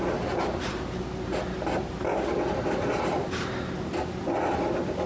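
Felt-tip permanent marker drawing on cardboard in a series of short scratchy strokes, sketching small light-bulb shapes.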